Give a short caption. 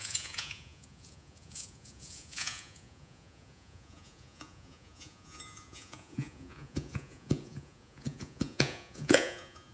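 Plastic toy containers and lids being handled and opened by hand: scattered clicks, taps and short rustling, crinkling bursts.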